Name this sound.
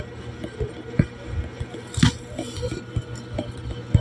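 screen taps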